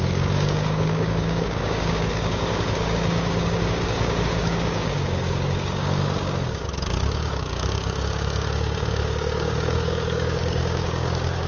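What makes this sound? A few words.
tractor engine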